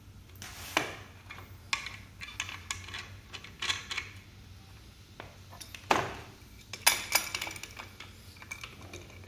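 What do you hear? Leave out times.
Metal tools and axle hardware clinking and knocking as a scooter's front wheel is refitted and its axle nut is taken up with an adjustable wrench. Separate clinks come at irregular intervals.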